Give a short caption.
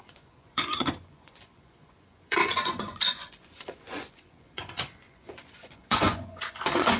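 Kitchenware being handled: a glass food container and utensils clatter and knock in several short bursts as rice is moved back into a pressure cooker.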